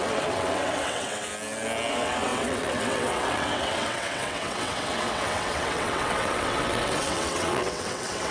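Several two-stroke 116 cc underbone racing motorcycles running hard past at once. Their engines buzz high and their pitch climbs and drops as they accelerate and shift.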